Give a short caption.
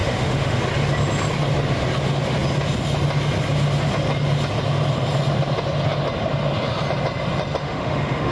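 Parcel train hauled by two diesel locomotives passing.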